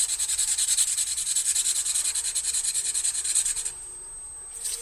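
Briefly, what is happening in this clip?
Blending pen rubbed quickly back and forth over coloured pencil on kraft paper.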